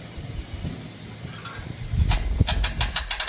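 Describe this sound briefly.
Metal handling noise and a knock while an engine hoist sets an engine down.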